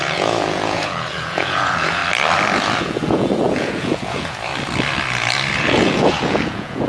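Motocross dirt bike engines revving up and backing off over and over, the engine pitch rising and falling.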